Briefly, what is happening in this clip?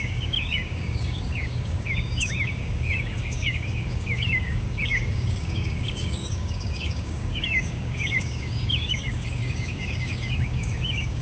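Many small birds chirping and twittering in a dense, continuous chorus of quick, high notes, over a steady low background rumble.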